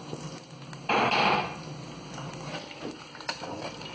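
Two sharp knocks of a utensil against the cooking pan, close together about a second in, with a short ring after them, among faint scraping of a spoon stirring crushed rosin into used frying oil.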